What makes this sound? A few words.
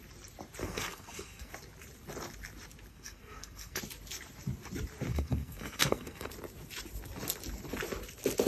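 puppies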